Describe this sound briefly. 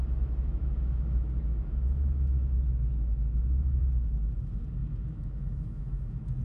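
A car driving on a road: a steady low engine and road rumble whose pitch shifts up and down a few times as the speed changes.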